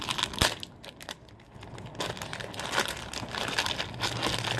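Clear plastic packaging bag crinkling as it is handled, with a sharp click about half a second in.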